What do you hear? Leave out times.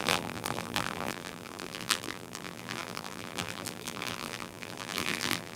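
Hands rummaging through bags and containers of craft supplies.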